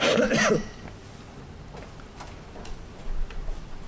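A man coughing twice into his fist, a short burst in the first second. Faint clicks and rustles follow.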